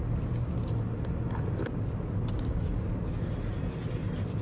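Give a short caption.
Soft rubbing and rustling as gold foil flakes are handled out of a plastic jar into a paper cup of mixed epoxy resin and stirred in with a wooden stick, over a steady low hum.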